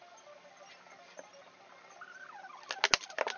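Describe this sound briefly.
Hand tools working veg-tan leather on a cutting mat: short squeaky scrapes and scratches.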